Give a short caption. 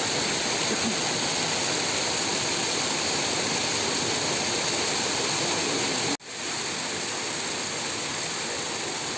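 Waterfall pouring.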